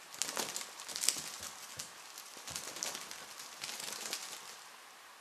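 Cats' paws and claws tapping and scuffling on a wooden floor, scattered light taps and rustles that thin out near the end.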